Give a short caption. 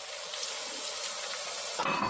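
Steady sizzle of the goat-meat asun cooking in its pan on the stove, with a few light spoon clicks.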